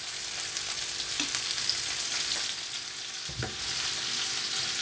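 Battered hake and sliced onion sizzling steadily in hot sunflower oil in a frying pan, the oil just topped up. About three and a half seconds in there is a soft thump as the plastic oil bottle is set down on the counter.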